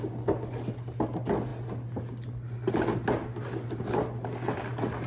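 Cardboard toy box with a clear plastic window being handled and opened: irregular scrapes, taps and rustles of cardboard and plastic packaging.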